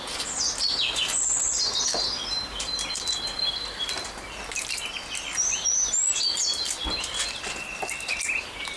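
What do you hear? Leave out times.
Songbirds singing.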